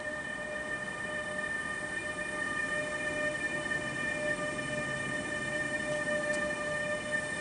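Bombardier TRAXX class 253 electric locomotive sounding one long, steady horn note as it passes, over the rumble of its wheels on the track.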